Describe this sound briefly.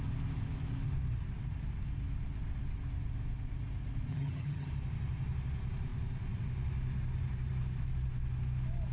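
Scania OmniCity CN94UA articulated city bus on the move, heard from inside the cabin: a steady low engine drone that changes pitch several times as the bus pulls away and eases off.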